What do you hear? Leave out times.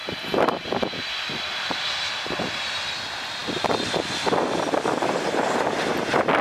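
Jet engines of a Boeing 777 freighter on final approach and touchdown.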